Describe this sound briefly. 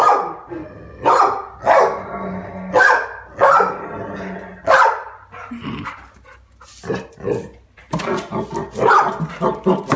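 Dog barking repeatedly in quick runs, an alarmed reaction to a strange noise it is scared of, mixed with a man's muffled voice sounding through a cardboard wrapping-paper tube.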